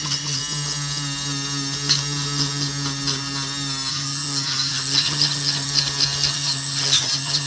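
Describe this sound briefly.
Electric nail drill running with a 3/32" carbide cuticle-clean safety bit, a steady motor hum with a higher grinding sound that comes and goes as the bit works the nail at the cuticle.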